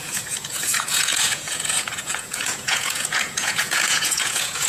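Clear plastic packaging tray crinkling and clicking as a fitness band is pried out of it, with scattered small crackles and one sharper click about one and a half seconds in.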